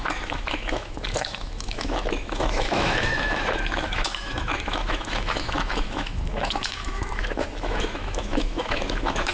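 Close-up eating sounds of boiled dumplings dipped in chili sauce being bitten and chewed: a dense run of quick mouth clicks, with a brief thin whistling tone about two and a half seconds in.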